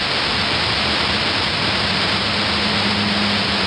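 Steady hiss of recording static with a faint low hum underneath, starting suddenly just after a brief dead silence.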